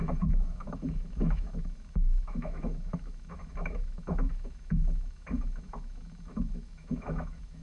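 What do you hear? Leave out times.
Small waves slapping and knocking irregularly against the plastic hull of a Hobie Compass kayak, over a low rumble of water.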